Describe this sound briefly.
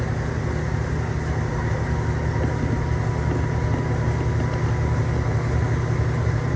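Steady low hum of reef aquarium equipment running, with a faint whine above it.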